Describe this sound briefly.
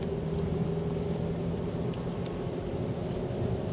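Car driving on a wet road, heard from inside the cabin: a steady rumble of engine and tyres with a wavering engine hum. Scattered sharp ticks of rain striking the windshield.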